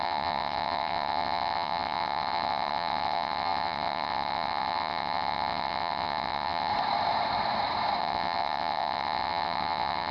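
Steady hiss of indoor room tone picked up by a camera's built-in microphone, with a few faint ticks.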